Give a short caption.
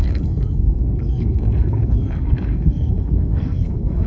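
Steady low rumble of wind and water around a kayak on open water.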